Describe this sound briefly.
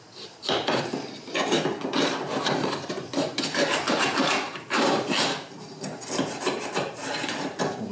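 Soot being scraped out of the inside of a wood-burning cookstove with a long hand tool worked through the opening in the stovetop, in repeated, irregular rasping strokes.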